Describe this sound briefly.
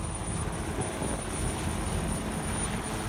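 Military transport helicopter hovering close by and approaching to land: steady rotor and engine noise.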